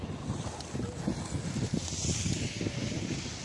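Wind buffeting the phone's microphone in an uneven, gusty rumble. A brief higher hiss joins it a little past halfway.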